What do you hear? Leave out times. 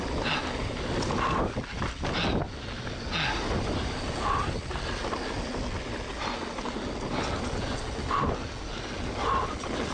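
Mountain bike riding over a dry dirt trail: tyres running on the dirt with a steady rumble, the bike rattling with short sharp knocks over bumps, and wind buffeting the microphone.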